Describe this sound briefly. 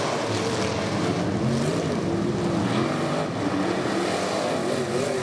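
A pack of IMCA Modified dirt-track race cars running at speed, their V8 engines continuous and rising and falling in pitch as they circle the oval.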